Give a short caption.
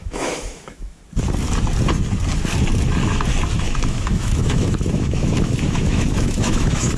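Mountain bike riding over a rough trail: wind buffeting the microphone, with the rattle and knocks of the bike over the ground.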